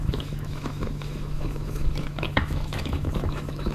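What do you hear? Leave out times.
Close-miked chewing of sushi rolls: many small, irregular mouth clicks and crunches, over a steady low hum.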